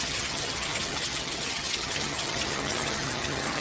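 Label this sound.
rain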